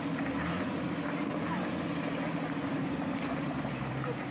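A jeepney-style vehicle's engine running steadily as it crawls along a muddy dirt track, its pitch easing down slightly.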